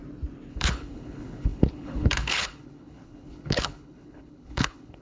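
Sealed plastic bucket lid being pried off by hand: several sharp plastic snaps and clicks as the lid's tabs give way around the rim.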